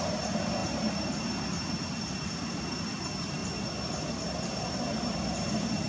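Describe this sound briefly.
Steady outdoor background noise: a low rumble that grows slowly louder, with two steady high-pitched tones above it.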